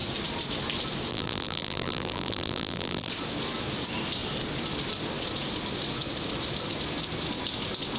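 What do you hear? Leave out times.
Steady rain falling in a rainstorm, an even hiss.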